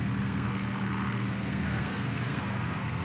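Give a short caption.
Light aircraft's piston engine and propeller running steadily: a glider tow plane.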